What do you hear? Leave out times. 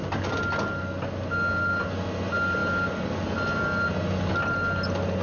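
Caterpillar 3066 six-cylinder diesel engine of a Caterpillar 320L excavator running steadily while a travel alarm beeps at an even pace as the machine moves.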